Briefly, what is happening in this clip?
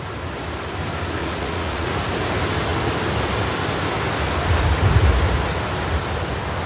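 Wind blowing through tall grass and buffeting the microphone with a low rumble.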